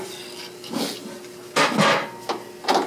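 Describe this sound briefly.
The metal tail guide on the delivery of a Multi 1450 offset press is pushed back and set by hand.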